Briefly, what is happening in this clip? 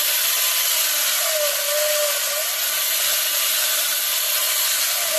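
220 V electric chainsaw cutting into a masonry block.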